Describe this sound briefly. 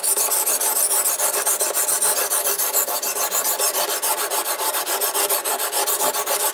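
Abrasive sharpening plate on a fixed-angle knife sharpener's guide rod, scraping back and forth along a steel knife blade's edge in rapid strokes. The scraping stops a few times for short breaks.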